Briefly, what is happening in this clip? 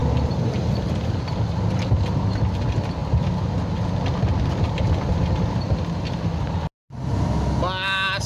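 Iveco truck's diesel engine running steadily as the truck drives slowly along a dirt road, heard from inside the cab.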